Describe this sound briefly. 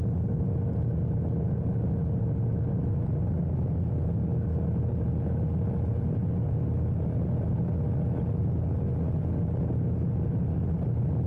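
Badland F3 ultralight aircraft in level flight: its engine and propeller drone steadily as a low rumble, with a thin, steady whine above it.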